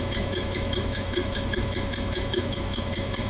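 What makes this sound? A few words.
ticking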